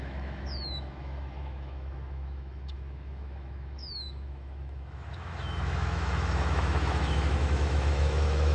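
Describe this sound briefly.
Diesel semi trucks passing on a highway.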